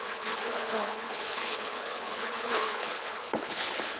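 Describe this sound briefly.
Honeybee colony humming inside a wooden hive in winter: a faint, steady, slightly wavering drone from the wintering cluster, heard at the hive entrance.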